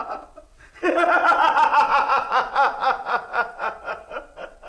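A man laughing: after a short lull about half a second in, a long run of quick pitched pulses of laughter that slowly grows weaker.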